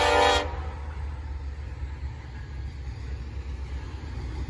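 Diesel freight locomotive's air horn sounding a chord, cutting off about half a second in, leaving a steady low rumble from the train; another horn blast starts right at the end.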